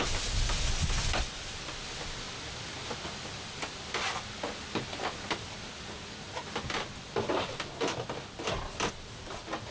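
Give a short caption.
Hands working a shower pan in its framed van enclosure: irregular knocks, taps and scraping against the pan.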